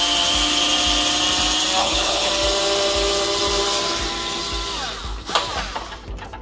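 Electric drill-driver backing a screw out of a coffee machine's plastic housing. The motor runs steadily for about five seconds, its pitch slowly rising, then stops. A sharp knock follows shortly after.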